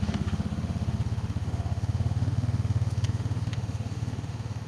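Anaesthetised Rottweiler bitch making a low, rapidly pulsing rattle in her throat, swelling in the middle and easing off. Two faint clicks near the middle.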